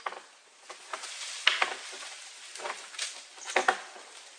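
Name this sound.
twigs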